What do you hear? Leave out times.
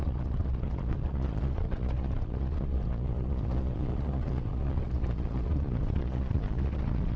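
Wind rushing over the microphone of a moving motorcycle: a loud, steady low rumble of wind buffeting mixed with road and engine noise.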